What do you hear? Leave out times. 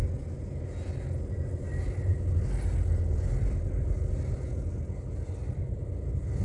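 Car being driven: a steady low rumble of engine and road noise, with a few brief louder bumps.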